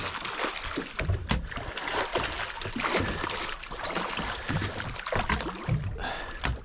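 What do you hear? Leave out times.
Hooked fish thrashing and splashing at the surface beside a small boat, with water slapping against the hull in irregular splashes and knocks.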